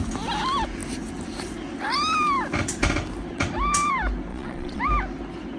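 Newborn kitten mewing four times: short, high-pitched arching cries, the middle two the longest.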